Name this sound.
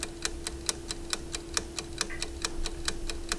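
ticking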